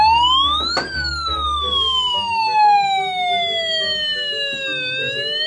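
Wailing siren, its pitch rising to a peak about half a second in, then falling slowly for about four seconds and starting to rise again near the end.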